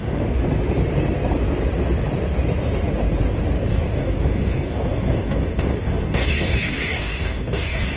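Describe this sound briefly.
Freight train's tank cars and gondolas rolling past: a steady rumble and clatter of steel wheels over the rails. Short high wheel squeals cut in a few times.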